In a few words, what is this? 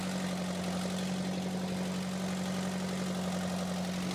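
tractor engine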